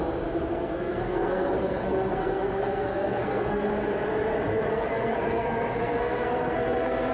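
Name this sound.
subway train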